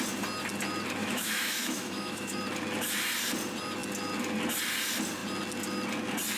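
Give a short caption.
Automatic wire cut-strip-and-crimp machine running its cycle.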